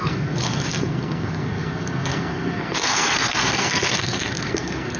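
Thin clear plastic bag crinkling as a hand reaches in and lifts out a bread bun, loudest for about a second starting some three seconds in, with a few lighter rustles before it.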